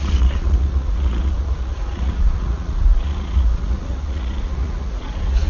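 Tortoiseshell cat purring close up while being stroked: a steady low rumble that pulses with its breathing, about once a second.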